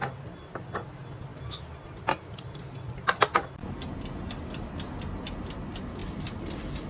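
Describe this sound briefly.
A metal spoon clinks and scrapes on an aluminium loaf pan as thick cake batter is spread in it. Three sharp clinks close together come just before the sound changes.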